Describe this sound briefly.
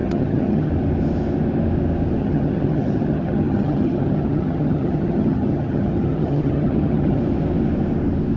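Inside a 1969-built Keihan electric commuter car under way: a steady running noise of wheels on rails with a low motor hum.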